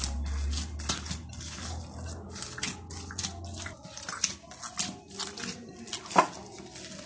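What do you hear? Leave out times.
Hands punching down and kneading a soft, risen yeast dough in a glass bowl to press the air out: irregular squelching, slapping and sticky tearing.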